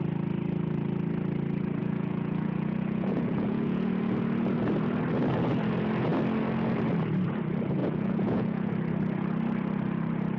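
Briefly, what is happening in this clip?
Motorcycle engine running while being ridden, its pitch rising and falling with speed and gear changes, under heavy wind rush on the microphone.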